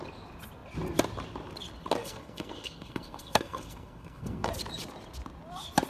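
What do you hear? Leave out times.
Tennis rally on a hard court: tennis balls are struck by rackets and bounce on the court, making sharp, irregular pops.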